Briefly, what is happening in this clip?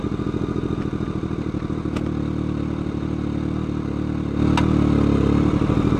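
BMW K1200R inline-four motorcycle engine and exhaust.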